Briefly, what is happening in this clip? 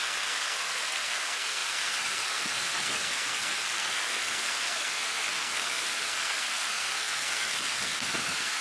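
Heavy rain pouring steadily in a thunderstorm, an even hiss.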